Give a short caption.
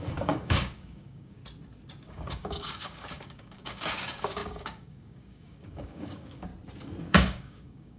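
Kitchen utensils and a utensil drawer being handled.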